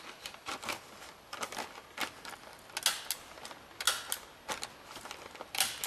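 Irregular sharp knocks and clicks, a few a second, from wooden poles being handled and worked on a log roof frame.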